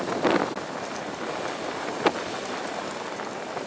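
Wind buffeting the microphone in uneven gusts, with one short sharp click a little over two seconds in.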